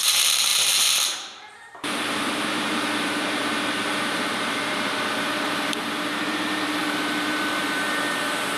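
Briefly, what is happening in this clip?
A steady power-tool whir with a faint steady hum, shifting slightly at each cut.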